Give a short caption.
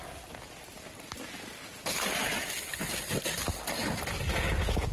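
Mountain bike riding down a wet, muddy forest trail.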